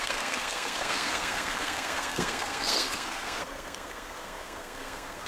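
Steady rush of running water from a small stream. It drops in level about three seconds in, with a single light knock a little before that.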